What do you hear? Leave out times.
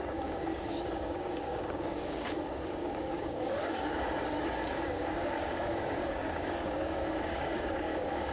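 Small electric RC crawler truck running along a dirt track, its motor and gears whining steadily, with a thin high tone above and a few sharp clicks along the way.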